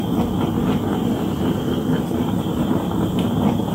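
Small handheld torch flame running steadily, played over wet acrylic pour paint to pop the air bubbles.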